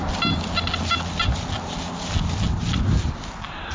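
Nokta Anfibio metal detector giving a quick run of short beeps as its coil is swept over the grass, with a few scattered ones after.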